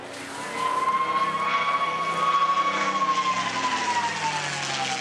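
North American P-51D Mustang's Merlin V-12 engine and propeller in a flying display, a loud steady note that swells about half a second in and then slides down in pitch over the last few seconds.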